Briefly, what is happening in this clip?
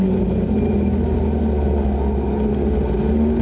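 Super Pro race truck's engine heard from inside the cockpit at racing speed.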